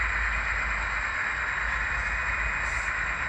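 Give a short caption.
Model train of ScaleTrains GP30 diesel locomotives hauling boxcars rolling past on the layout track, a steady whirring rumble of wheels and motors.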